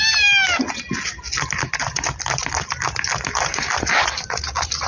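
A kitten meows a few times in the first second. Then come irregular wet slaps and taps of live fish flopping on concrete.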